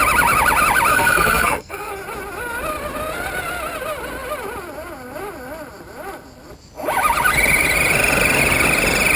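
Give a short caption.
Electric motor and gearbox of an Axial SCX10 1/10 scale RC crawler whining as it drives up a rocky trail, heard from a camera mounted on the car.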